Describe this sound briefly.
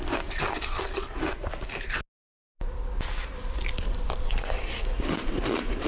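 Shaved blender ice being bitten and chewed: a quick, irregular run of crisp crunches, mixed with a metal spoon scraping the ice in a plastic jug.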